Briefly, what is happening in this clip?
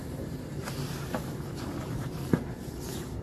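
A steady low mechanical rumble, with three short sharp knocks along the way.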